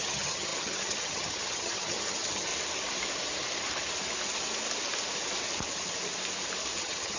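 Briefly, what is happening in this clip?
Water pouring over a small concrete weir into a shallow stream: a steady rush of falling water.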